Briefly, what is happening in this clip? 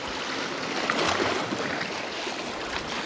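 Sea waves washing against a rocky shore.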